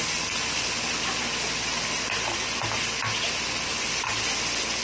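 Chicken, crab sticks and garlic sizzling on a round grill pan, a steady hiss, with a few sharp clicks in the second half as chopsticks tap the pan while turning the food.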